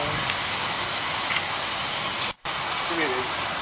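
Steady background hiss with faint voices. The sound drops out briefly about two and a half seconds in.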